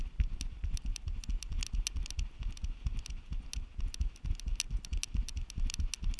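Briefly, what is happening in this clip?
Harness-mounted GoPro Hero3 jolted by each stride of a running giant schnauzer: rapid rhythmic low thumps, with sharp clicks and rattles from the camera and its mount.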